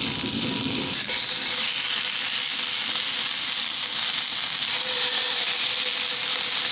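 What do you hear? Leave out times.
Beef fillet and short-rib steaks searing in a hot cast-iron skillet: a steady sizzle of frying fat.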